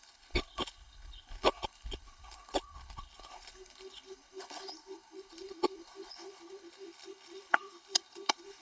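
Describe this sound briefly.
Outdoor ambience with scattered short bird chirps.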